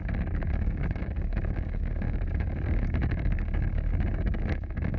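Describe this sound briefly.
Power Wheels ride-on toy car driving along a concrete sidewalk: its electric drive motors and gearboxes whine steadily over the rumble and rattle of hard plastic wheels.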